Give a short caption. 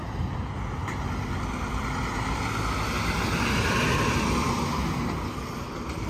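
Interstate highway traffic, with tractor-trailers passing and steady tyre and engine noise.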